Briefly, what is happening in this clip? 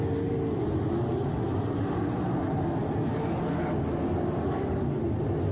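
A field of 305 winged sprint cars racing on a dirt oval, their V8 engines running loud and continuous, with the engine pitch wavering up and down as the cars pass.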